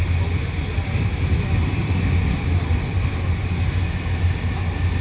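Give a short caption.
Low, steady rumble of classic American cars' engines idling as they roll slowly past at walking pace.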